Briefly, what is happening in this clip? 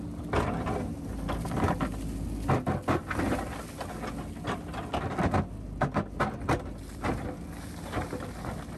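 JCB backhoe loader's diesel engine running under load while its steel bucket scrapes and breaks into a rocky bank. Rocks and soil fall and knock against each other in frequent, irregular clatters.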